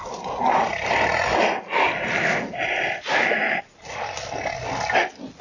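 White rhinos hissing and snorting while feeding: a run of short breathy bursts, one or two a second, the hiss that feeding rhinos, the females above all, use as a proximity warning to keep others off their food. A low pitched growl starts near the end.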